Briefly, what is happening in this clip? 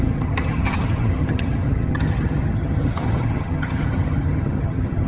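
STX Stallion HPR 2 hockey stick tapping and moving pucks on the ice in small clicks over a steady low hum.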